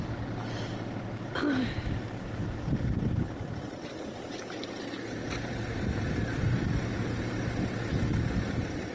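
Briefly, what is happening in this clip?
A car engine idling with a low steady hum, while wind buffets the microphone in repeated gusts.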